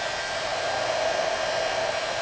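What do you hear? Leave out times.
Electric makeup brush cleaner-and-dryer spinning a brush.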